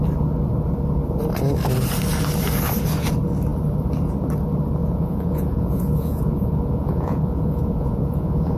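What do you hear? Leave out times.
Soft mouth sounds of someone chewing and working a mouthful of dry white powder.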